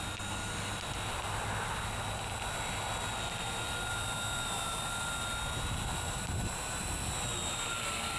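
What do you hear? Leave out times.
Blade mCP X micro collective-pitch RC helicopter flying, its motor and rotor giving a steady high whine.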